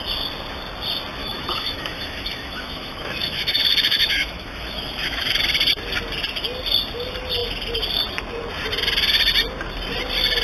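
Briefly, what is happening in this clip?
Blue tits giving repeated harsh alarm calls in irregular bursts: agitated parent birds scolding a predator at their nest box.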